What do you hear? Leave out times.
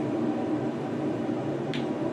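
Bottles clinking lightly as seasonings are poured into a white ceramic bowl, over a steady background hum.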